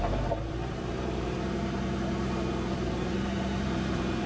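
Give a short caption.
Tractor engine running steadily while pulling a slurry spreader, its slurry spraying out through the rear splash plate.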